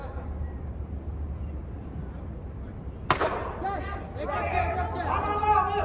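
A single sharp crack of a cricket bat striking the ball about halfway through, ringing briefly in the large domed hall, followed by several players shouting.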